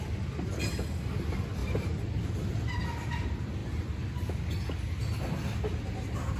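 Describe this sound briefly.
A train rolling past with a steady, heavy rumble of wheels on the rails. Short, high wheel squeals break in now and then.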